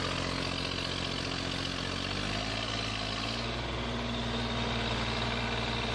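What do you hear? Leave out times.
Zetor 5245 tractor's diesel engine running steadily under load as it pulls a loaded trailer up a muddy slope.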